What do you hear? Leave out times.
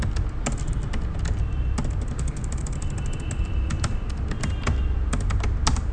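Typing on a computer keyboard.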